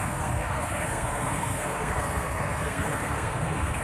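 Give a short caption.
Steady rushing of a river in flash flood, one continuous noise of fast-moving water.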